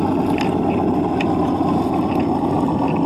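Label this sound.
RC car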